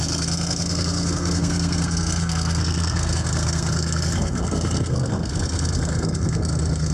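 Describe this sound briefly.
GMC 6500 grain truck's engine idling steadily.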